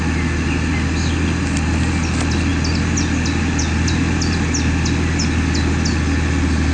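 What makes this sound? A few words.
tractor engine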